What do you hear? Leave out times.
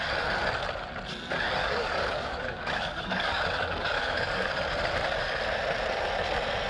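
Budget RC car's electric motor and gears whining, with its tyres rolling over rough paving, picked up by the camera mounted on the car. The whine holds steady and drops out briefly several times as the throttle is eased off and reapplied.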